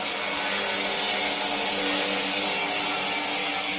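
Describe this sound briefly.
Angle grinder with a cutoff disc cutting aluminum angle stock, fed in lightly.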